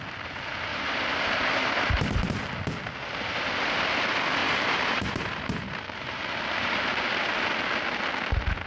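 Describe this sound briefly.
Daytime aerial fireworks: a run of sharp single bangs from bursting shells.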